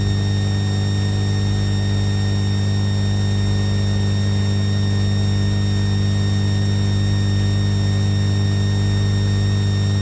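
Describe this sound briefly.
Steady electrical mains hum with a faint hiss and a few thin, high, steady whining tones above it, unchanging throughout; no other sound.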